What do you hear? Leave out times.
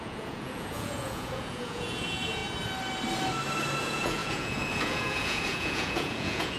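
R160 subway train pulling out of an elevated station and accelerating away, its wheels rumbling and clattering on the rails. Short high whining tones sound as it gets up to speed.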